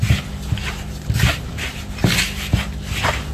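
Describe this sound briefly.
A gloved hand rubbing oil into flour in a plastic bowl: the plastic glove rustles and scrunches against the flour, with irregular soft knocks of hand and bowl.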